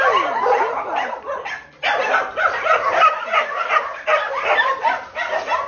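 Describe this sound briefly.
Many shelter dogs in wire kennel pens barking and yipping at once, in a continuous din of overlapping calls.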